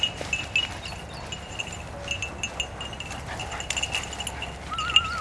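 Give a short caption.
A hunting dog's collar bell jingling without a break as the dog ranges through undergrowth.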